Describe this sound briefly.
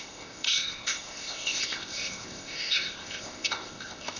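Metal parts clinking and scraping against a steel torque converter housing and workbench while a converter clutch is assembled: a few sharp clinks with short ringing.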